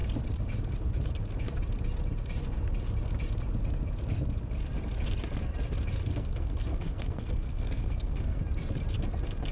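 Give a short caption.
In-cabin road and engine rumble of a car driving slowly over a badly potholed road, with scattered knocks and rattles as it jolts over the holes.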